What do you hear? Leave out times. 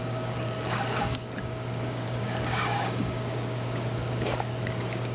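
Water splashing and trickling around a kayak as a small smallmouth bass is reeled in and lifted from the water.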